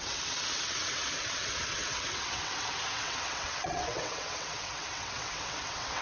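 Grated apples sizzling as they hit hot melted butter in a frying pan: a steady hiss that eases off slightly, with a single sharp knock about four seconds in.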